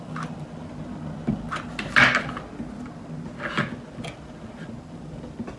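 Light clicks and taps of a hot glue gun and wooden popsicle sticks being handled on a table, with one sharp, much louder knock about two seconds in as the glue gun is set down on a plate.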